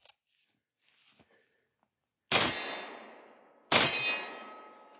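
Three pistol shots from a Glock 19, the first about halfway through, then about a second and a half apart, the last right at the end. Each is followed by a long ring that fades away.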